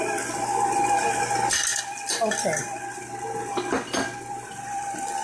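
Electric stand mixer running steadily, its flat beater turning cream cheese batter in a stainless steel bowl. Several sharp metal clinks against the bowl land about one, two and three and a half seconds in.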